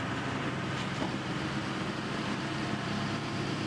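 Heavy diesel engines of a wheel loader and a bogged-down tanker truck running steadily as the loader pushes the truck through deep mud.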